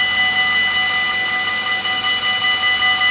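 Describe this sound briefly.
Dutch level-crossing warning bells ringing without a break, a bright metallic ring with a quick even pulse, while the barriers are down and the red lights flash: the warning that a train is approaching the crossing.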